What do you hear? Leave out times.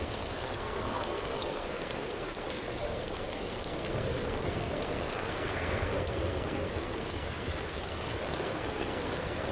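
Waterfall.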